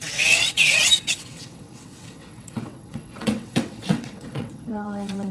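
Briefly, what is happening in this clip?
Electric nail drill with a ceramic bit running on the fast setting under acrylic nail tips.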